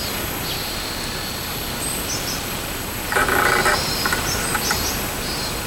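Minmin-zemi (Robust cicada) singing, a steady high buzz with repeated pulsing notes. A brief louder, rougher sound of unclear source cuts in a little past halfway.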